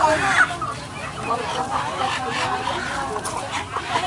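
Live chickens clucking and squawking while being handled, loudest in the first second.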